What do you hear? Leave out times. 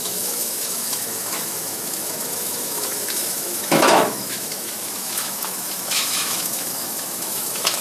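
Raw beef burger patty starting to sizzle on a hot grill grate.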